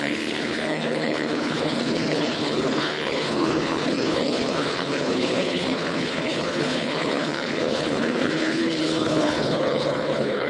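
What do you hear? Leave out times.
A pack of supermoto racing motorcycles at race speed, several engines revving at once, their pitch rising and falling as the bikes go by and on around the bend.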